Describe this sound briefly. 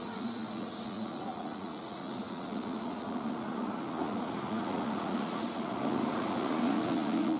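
Kintetsu 12410-series limited-express electric train pulling out of the station. A steady hum sounds under a traction-motor whine that rises slowly in pitch as the train gathers speed.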